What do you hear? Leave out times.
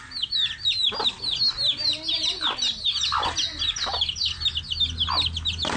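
Chicks peeping without a break in quick, high chirps as they feed, with a hen clucking now and then and a few sharp knocks.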